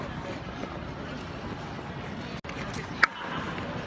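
Public ice-rink ambience: skate blades scraping on the ice under a steady hubbub of skaters' voices, with a short sharp click about three seconds in.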